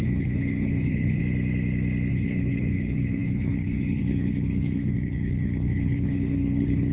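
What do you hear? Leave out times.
Ford 3.5L EcoBoost twin-turbo V6 idling, heard at the exhaust tips.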